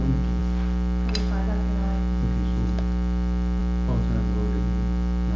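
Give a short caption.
Steady electrical mains hum through the recording.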